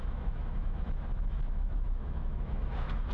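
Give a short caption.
A car driving steadily, heard from inside the cabin: a loud, constant low rumble of engine and road noise.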